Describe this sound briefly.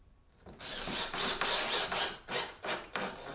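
Cordless drill driving a drywall screw into plywood.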